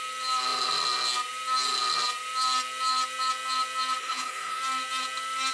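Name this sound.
power tool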